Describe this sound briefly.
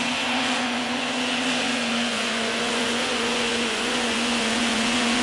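A turbocharged diesel Pro Stock pulling tractor engine (Case IH Magnum) builds boost against the sled, with its turbo whistle rising.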